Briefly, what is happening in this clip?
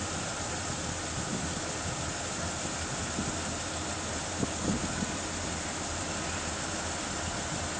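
Diesel freight locomotives approaching slowly on a curve, their engines a steady low drone that grows louder as they come near. There are a few brief louder swells of noise along the way.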